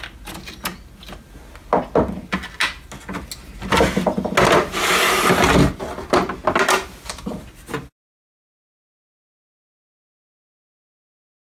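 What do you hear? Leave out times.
Plastic clicks and knocks from a Dremel accessory case being opened and bits and tool parts handled on a wooden workbench, with two spells of rummaging noise.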